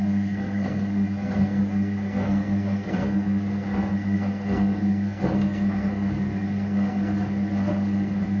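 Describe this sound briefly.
Front-loading washing machine.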